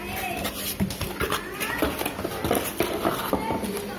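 Hands handling plastic-bagged cables in a cardboard accessory box: a few light knocks and rustles, the sharpest about one, two and nearly three seconds in. Faint gliding vocal sounds sit underneath.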